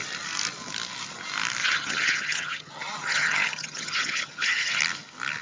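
Motocross bike engines revving hard in repeated surges, the pitch rising and falling as the throttle opens and closes.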